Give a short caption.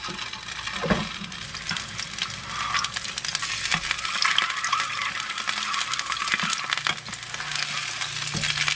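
Rice-paper-wrapped rice cake and sausage skewers and boiled eggs sizzling in olive oil in a nonstick frying pan, with light taps of a spatula as they are turned.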